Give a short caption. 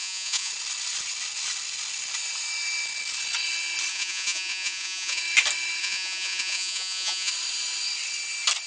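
Steel parts clicking and knocking against a bench vise and each other as they are handled, over a steady high hiss.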